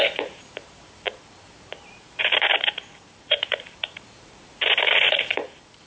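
Line audio from a Vtech 6773 5.8 GHz cordless handset breaking up at the edge of its range. Scattered clicks come first, then three short bursts of garbled, thin telephone sound separated by dropouts: the signal is nearly lost.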